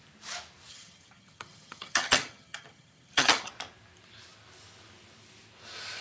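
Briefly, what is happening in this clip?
Clicks and clunks of a corded telephone handset being hung up on its base.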